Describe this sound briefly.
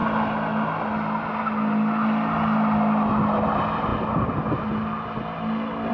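Toyota Altezza doing donuts.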